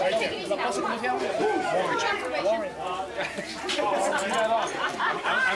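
Several people talking at once: overlapping conversational chatter, with no single voice clear.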